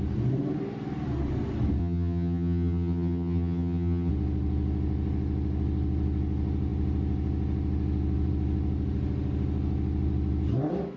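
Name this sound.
car engine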